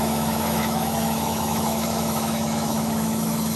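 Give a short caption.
Engines of road-paving machinery, such as a pneumatic-tyred roller and an asphalt paver, running in a steady, even drone. A few brief knocks sound over it.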